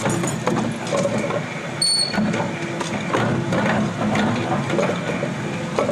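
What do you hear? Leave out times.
Industrial twin-shaft shredder running, its toothed cutter discs crunching through a crumbly white block. Many sharp cracks sound over a steady low machine hum.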